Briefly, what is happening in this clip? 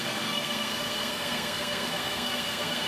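Cooling fans of an HP ProLiant DL380 G4 rack server running steadily while it boots through POST: an even whooshing whir with a few faint steady whining tones in it.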